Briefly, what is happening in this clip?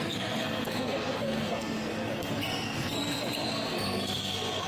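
Basketball game in an echoing sports hall: the ball bouncing on a hardwood court amid footsteps and players' and spectators' voices.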